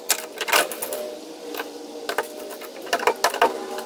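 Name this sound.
metal parts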